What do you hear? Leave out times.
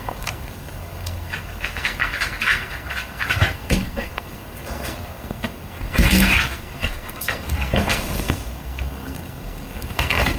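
Ten-day-old Jack Russell Terrier puppies nursing: faint, irregular suckling and smacking clicks.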